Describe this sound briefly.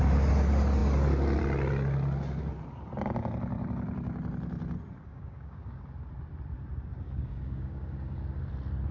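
Semi trucks driving past close by, their diesel engines running under load and their tyres rushing on the pavement.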